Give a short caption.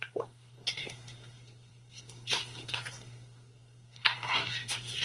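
Pages of a paper picture book being handled and turned, in several short rustling bursts, over a faint steady hum.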